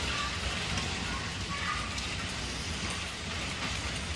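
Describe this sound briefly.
Heavy rain mixed with small hail pelting a tiled roof: a steady, dense hiss of countless small hits, with a low rumble underneath.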